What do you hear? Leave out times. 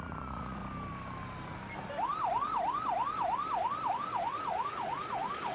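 Ambulance siren: one slow rise and fall in pitch.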